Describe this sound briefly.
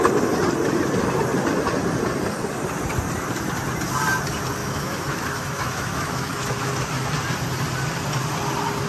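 Ride-on miniature railway train running steadily along its track, heard from on board.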